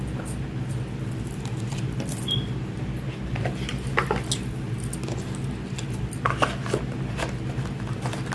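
A steady low hum with several evenly spaced tones runs throughout, with a scattering of soft, brief clicks and taps from something being handled, bunched around the middle and again later on.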